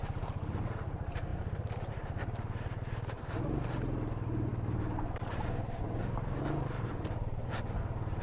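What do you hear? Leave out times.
A single-cylinder Bajaj Dominar motorcycle engine running steadily under way, with a few sharp knocks from the bike over rough ground.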